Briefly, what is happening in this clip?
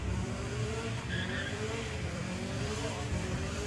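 Cars accelerating hard down a drag strip: an engine note that rises again and again as the car changes up through the gears, over a low rumble.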